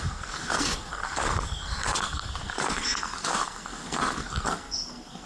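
Steady footsteps of a person walking at an easy pace, about three steps every two seconds, fairly faint.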